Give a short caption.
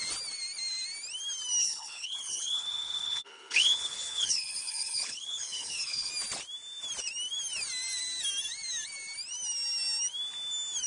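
Porter-Cable 3¼-horsepower router, mounted upside down as a router table, running with a high whine that sags in pitch each time the new bit bites into the hard hickory leg blank being pattern-routed, and climbs back when the cut eases.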